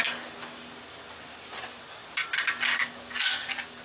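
Desert Eagle .50 AE pistol being loaded: a few short metallic clicks about two and a half seconds in, then one loud metallic clack about a second later as a round is chambered.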